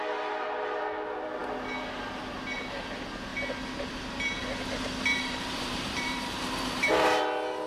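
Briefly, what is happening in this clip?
Norfolk Southern freight locomotive's air horn sounding four blasts.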